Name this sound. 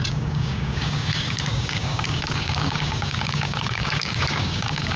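spray can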